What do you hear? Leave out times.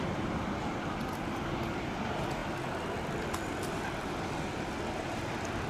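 Heavy diesel vehicles, a fire turntable ladder truck and a city bus, running at low speed in street traffic.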